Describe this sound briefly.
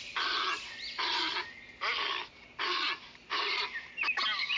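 A string of different animal calls. It opens with a pitched call.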